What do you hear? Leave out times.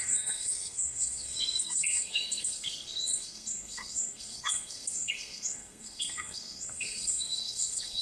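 Many birds chirping: a dense, continuous chorus of short, rapid, high-pitched calls, overlapping one another.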